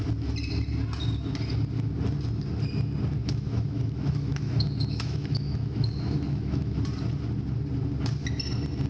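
Badminton rally: sharp racket strikes on the shuttlecock and short high-pitched shoe squeaks on the wooden court floor, over a steady low rumble of the hall.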